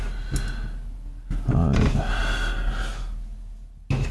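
A man sighs about one and a half seconds in, one long breathy exhale that fades away, with a faint click shortly before it.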